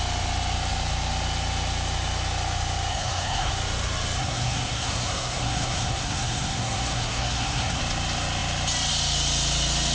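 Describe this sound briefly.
Portable band sawmill's engine running steadily.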